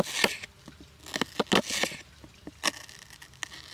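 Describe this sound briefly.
Knife slicing through a raw onion.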